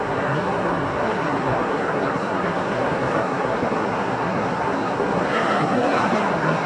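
Creek water rushing steadily over rocks. Near the end, the electric motor of a Pro Boat River Jet RC jet boat briefly rises and falls in pitch as the boat powers through the water.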